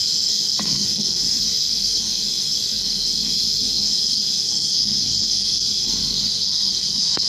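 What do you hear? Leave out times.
Steady high-pitched chorus of insects, unbroken throughout.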